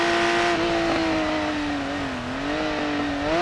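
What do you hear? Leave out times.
Porsche 911 Reimagined by Singer's naturally aspirated 4.0-litre flat-six on a hard lap, heard from inside the cabin. The engine note climbs under acceleration and drops sharply at each gearchange, with two quick throttle blips on downshifts and a falling note under braking.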